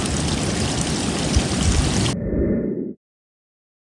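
Pond water sloshing and splashing around a hand net being worked through a shallow garden pond, over wind buffeting the microphone. The sound cuts off abruptly about three seconds in.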